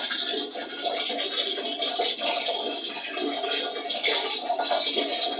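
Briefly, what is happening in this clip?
A thin stream of tap water running steadily from a wall faucet into a basin.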